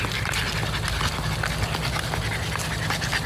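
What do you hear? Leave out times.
A dog panting steadily, with scattered light clicks.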